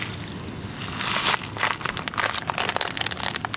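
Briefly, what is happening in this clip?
A sugar packet crinkling as it is handled and squeezed.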